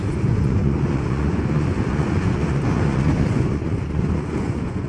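Wind on the microphone and tyre noise from a Zero DSR electric motorcycle on the move: a steady low rumble.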